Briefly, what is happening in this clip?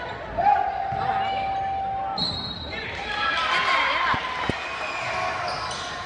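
Basketball game sounds on an indoor hardwood court: sneakers squeaking, the ball bouncing and spectators' voices in a large gym.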